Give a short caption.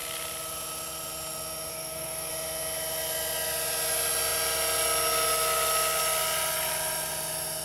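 Scale radio-controlled AS350 model helicopter in flight.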